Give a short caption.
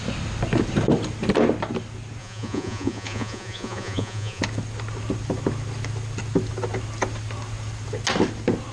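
Scattered clinks and knocks of hand-handled metal parts: a zero-turn mower's discharge chute with its spring and hinge pin being worked into place.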